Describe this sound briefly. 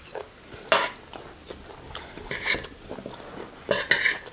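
Close-miked chewing and mouth noises of two people eating jollof rice with beef and avocado, with metal forks and spoons clicking against the plates at irregular moments.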